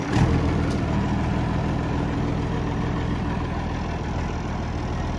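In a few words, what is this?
tractor engine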